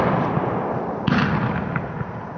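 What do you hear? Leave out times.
Consumer firework canister shells (Excalibur J102) being fired and breaking one after another.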